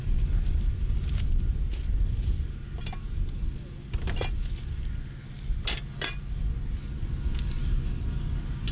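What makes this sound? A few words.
switch stand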